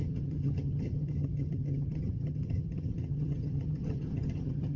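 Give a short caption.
A dirt modified race car's engine running loudly and steadily.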